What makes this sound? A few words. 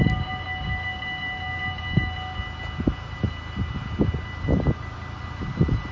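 level crossing bell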